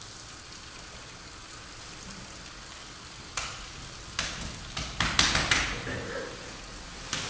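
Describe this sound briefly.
Dry autumn leaves crackling and rustling as they are handled, played as an instrument.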